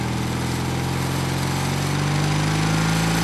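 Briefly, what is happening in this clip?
Vehicle engine running steadily.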